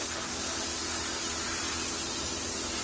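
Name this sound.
pressure washer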